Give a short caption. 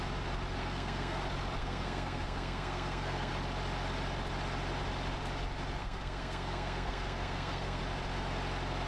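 A semi-truck's diesel engine idling steadily close by, with wind gusting across the microphone.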